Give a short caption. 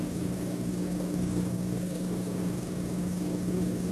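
Steady hiss and electrical hum of an old film soundtrack.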